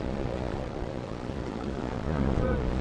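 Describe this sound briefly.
Wind buffeting the microphone over the wash of surf on a beach.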